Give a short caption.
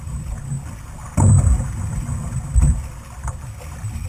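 Outrigger canoe under paddle: an uneven, gusty low rumble of wind buffeting the camera's microphone, broken by a few sharp knocks.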